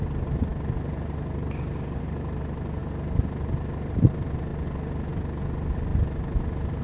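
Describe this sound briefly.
Steady low rumble with a few faint thumps.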